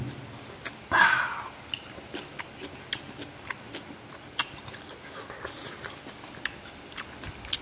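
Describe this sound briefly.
People eating at the table: chewing.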